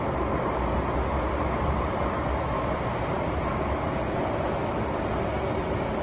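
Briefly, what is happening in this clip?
MTR Island Line M-Train running through a tunnel, heard from inside the carriage: a steady rumble of wheels on rail mixed with traction motor hum.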